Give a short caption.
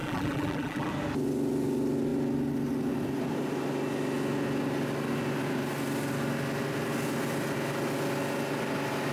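Fishing boat's engine running steadily while the boat is under way, with a constant hum and rushing noise.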